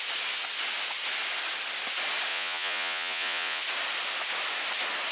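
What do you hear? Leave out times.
The Hellfire jet truck's General Electric J79 turbojet running.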